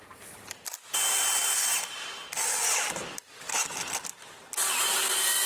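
DeWalt cordless drill driving screws into cement board, running in three bursts of about a second each with a steady motor whine.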